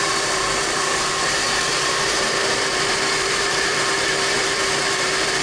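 Metal lathe running steadily, spinning an Abarth A112 crankshaft while a boring bar bores out the crank's end for a pilot bushing: a steady machine hum with a fixed whine. Near the end it gives way abruptly to a quieter background hum.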